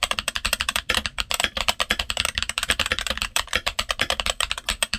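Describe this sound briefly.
Steady fast typing on a Redragon K530 mechanical keyboard fitted with MMD Princess tactile switches and OEM-profile double-shot ABS keycaps, dampened with the tempest mod, switch pads and case felt.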